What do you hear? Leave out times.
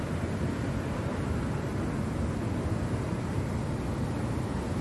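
Floodwater rushing out through the open spillway gates of the Deduru Oya reservoir dam and churning in the stilling basin below: a loud, steady, unbroken rushing.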